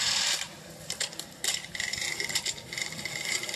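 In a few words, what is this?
fireworks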